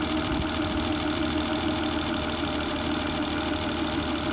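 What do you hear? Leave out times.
Volvo XC90 engine idling with its freshly fitted variable valve timing units.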